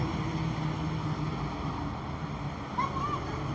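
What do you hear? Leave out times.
Traffic passing close by on a road: large cargo trucks and motorcycles.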